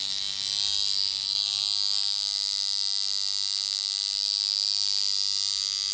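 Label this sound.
tattoo machine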